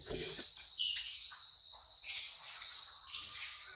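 Birds calling in the background: two loud, sharp high chirps, one about a second in and one near three seconds, with smaller chirps between, over a steady thin high-pitched tone. A brief soft rustle comes just after the start.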